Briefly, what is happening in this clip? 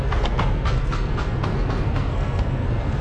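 Wind and road rumble on a camera riding along a city street, broken by runs of rapid clicking and rattling.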